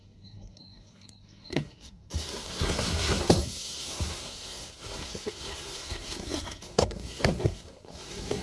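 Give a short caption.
Plastic bags and rubbish rustling and crinkling as a gloved hand rummages through a bin of waste, with a few knocks in between.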